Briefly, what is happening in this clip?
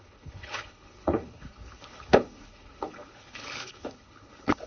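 Water streaming and dripping off sodden towels back into a twin-tub washing machine's wash tub as they are lifted out with wooden tongs, with splashes and occasional sharp knocks scattered throughout.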